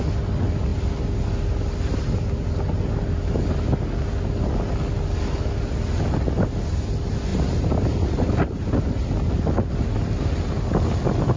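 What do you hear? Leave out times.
Car ferry under way on open sea: a steady low engine drone with a faint hum held at one pitch, water rushing past the hull, and wind buffeting the microphone in gusts.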